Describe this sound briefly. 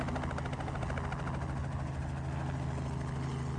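Small two-bladed helicopter flying past and away.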